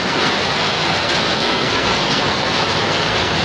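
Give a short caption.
Heavy rain falling steadily on a flooded concrete yard and its puddles: an even, unbroken hiss.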